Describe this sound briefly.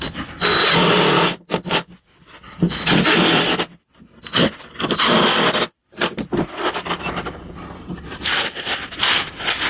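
Cordless impact driver sinking 2.5-inch pocket-hole screws into glued-up 2x6 boards.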